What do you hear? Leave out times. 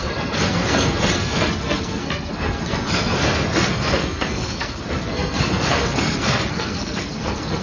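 R160A-2 subway train running in over elevated steel track: a loud, steady rumble with wheels clicking over the rail joints as the cars pass.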